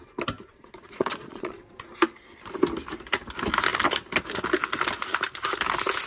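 Clear plastic blister tray crinkling and crackling as hands flex it to work an action figure free: a few sharp clicks at first, then denser crackling from about three seconds in.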